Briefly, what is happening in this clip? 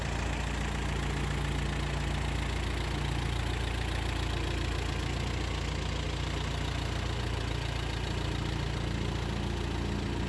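Minneapolis-Moline GTA vintage tractor's four-cylinder engine idling steadily.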